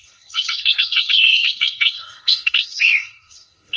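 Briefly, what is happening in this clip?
Small caged songbirds singing almost without pause: long runs of rapid trills and warbling phrases, broken by a few short lulls.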